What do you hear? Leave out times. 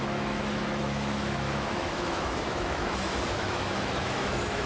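Film soundtrack of a storm: steady noise of wind and heavy rain with a vehicle engine running.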